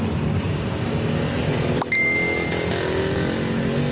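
A single clear clink on a glass mug about halfway through, ringing on as one high tone for about a second, over a steady low background rumble.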